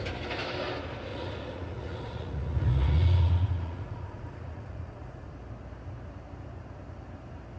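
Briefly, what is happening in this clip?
Steady low rumble of an Amtrak passenger train running along the track, heard from inside the rear car.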